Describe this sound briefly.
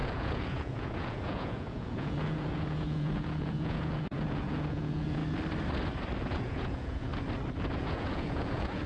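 KTM Duke 125's single-cylinder engine pulling as the motorcycle accelerates to about 100 km/h, under heavy wind rush on the camera microphone.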